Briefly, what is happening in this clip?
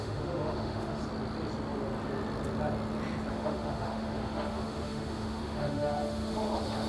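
Brompton T-Line's rear freewheel hub ticking as the bike rolls along on paving stones. The ratchet is loud, sounding like a road bike's.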